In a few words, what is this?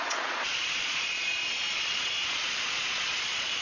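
angle grinder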